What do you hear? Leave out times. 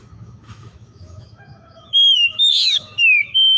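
Oriental magpie-robin singing.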